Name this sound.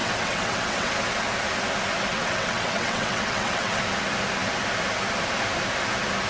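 noise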